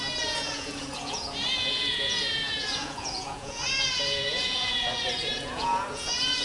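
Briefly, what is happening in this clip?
A high voice singing in long, wavering phrases that fall in pitch, one after another, with now and then a splash of water poured from a dipper.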